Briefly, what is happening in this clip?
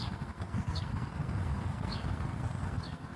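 Small birds calling.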